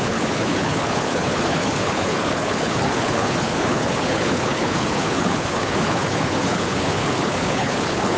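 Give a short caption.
Trümmelbach Falls: glacier meltwater rushing down a narrow rock gorge, a steady, unbroken noise of falling water.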